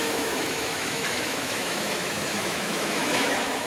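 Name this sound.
cave ambience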